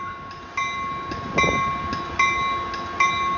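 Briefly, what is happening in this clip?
A Caltrain locomotive's air horn gives one long blast.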